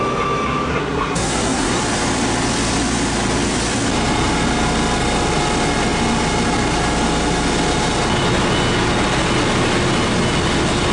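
Steady hiss of a high-pressure hose jet spraying mud off the pavement, over a fire tanker truck's engine and pump running steadily with a low hum. Both start abruptly about a second in.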